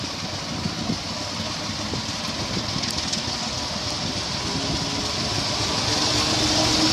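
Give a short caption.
ČSD class T478.1 'Bardotka' diesel locomotive with its six-cylinder diesel engine running as it pulls a passenger train out of the station. The sound grows steadily louder as the locomotive comes up close.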